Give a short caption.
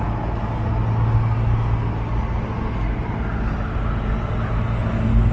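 Steady low hum of an idling vehicle engine over general street traffic noise.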